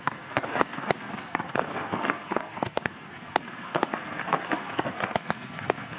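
Aerial firework shells bursting in quick succession: sharp bangs at irregular intervals, several a second, over a steady noisy background of the display.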